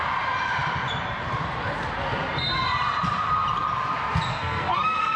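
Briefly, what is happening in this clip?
Volleyball rally in a large gym: sneakers squeaking on the sport-court floor and the thumps of ball contacts and bounces, over a murmur of spectators.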